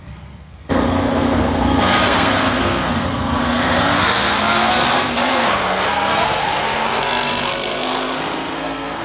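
Vintage muscle-car drag racer's engine at full throttle down the drag strip: it starts abruptly about half a second in, the pitch climbs, drops once near the middle at a gear change, climbs again, and the sound slowly fades as the car pulls away.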